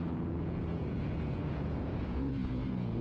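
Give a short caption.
Motocross bike engine at race pace, its pitch dropping and climbing sharply several times as the throttle comes off and back on.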